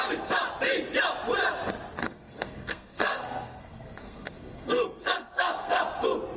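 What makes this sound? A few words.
group shouting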